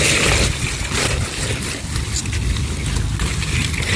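Strawberry leaves rustling and faint handling noise as a hand reaches in among the plants to pick berries, over a low rumble, with a couple of small clicks.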